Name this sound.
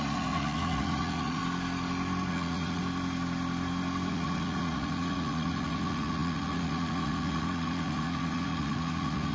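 car engine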